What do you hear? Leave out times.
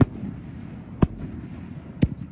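Fireworks from a 30-shot rocket rack: rockets going up one after another with rising whooshes and bursting overhead with a dozen or more sharp bangs, irregularly spaced, several coming in quick runs.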